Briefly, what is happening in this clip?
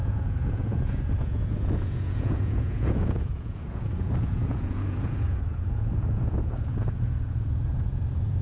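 Honda XRV 750 Africa Twin's V-twin engine running steadily at low road speed, a continuous low drone, with road traffic from the trucks and cars alongside and wind on the microphone.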